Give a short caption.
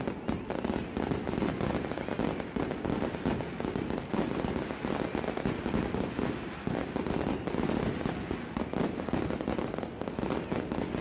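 Fireworks display.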